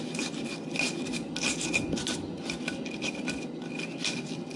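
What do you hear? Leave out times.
Stone pestle grinding and crushing shallots, garlic and candlenuts with salt in a stone cobek (Indonesian mortar): a steady gritty scraping of stone on stone with irregular sharp cracks as pieces break.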